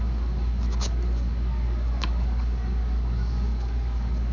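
Two single strokes of a metal nail file across a fingernail, about a second in and again a little after two seconds, smoothing an acrylic patch level with the natural nail. A steady low hum runs underneath.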